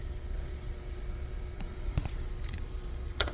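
Low steady hum with a few faint clicks, then two sharper metallic clicks near the end as a socket wrench is set onto the intake cover bolts.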